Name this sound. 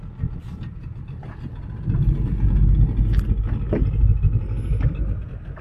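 boat engine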